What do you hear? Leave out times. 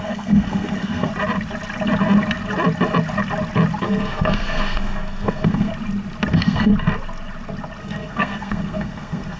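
Water slapping and gurgling against the hull of a Buccaneer 18 sailing dinghy moving under sail: a steady low rush broken by irregular splashes.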